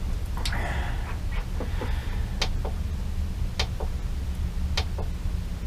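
Button clicks on a handheld battery tester as its keys are pressed to step through the test menu. The presses come every one to two seconds, each a sharp click followed by a softer one, with a brief rustle about half a second in.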